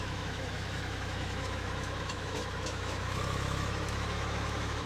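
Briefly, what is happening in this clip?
Eicher 380 Super DI tractor's diesel engine running under way, heard from the driver's seat.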